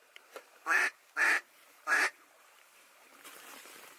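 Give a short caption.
A long run of loud, short duck quacks in quick groups of three to six.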